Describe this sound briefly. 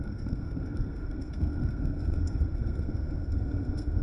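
Steady low rumble of a bicycle rolling over brick paving.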